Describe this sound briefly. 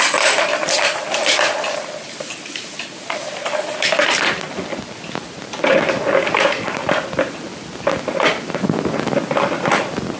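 Plastic balls rolling and rattling around the circular tracks of a tiered cat ball-track toy, with irregular clicks and knocks as kittens bat them and paw at the plastic.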